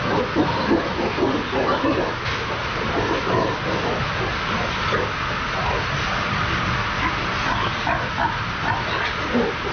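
Pen of pigs grunting over a steady background rumble.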